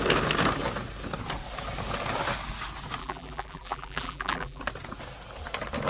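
Black plastic tarp rustling and crinkling as it is pulled back with a metal garden rake, with scattered clicks and scrapes; loudest right at the start.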